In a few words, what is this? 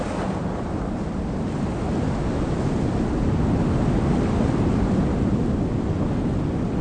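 waves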